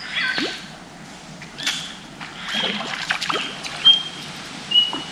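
Bush birds calling: scattered chirps, short falling notes and whistles. Two short, clear whistled notes near the end are the loudest. Faint water sloshes around wading legs in a shallow river beneath them.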